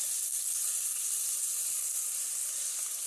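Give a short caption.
Chopped onion frying in oil in a metal pot with a steady sizzle, while a plastic spatula stirs it and scrapes and knocks against the pot.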